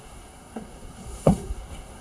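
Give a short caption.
Clicks, clunks and scraping from a Jaguar X-Type's door latch and lock mechanism being worked by hand inside the stripped door, trying to make the stuck latch release.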